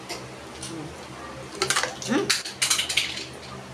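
A plastic water bottle being handled and its cap opened just before drinking: a cluster of sharp clicks and rattles lasting just over a second, starting about two seconds in, with a brief rising squeak among them.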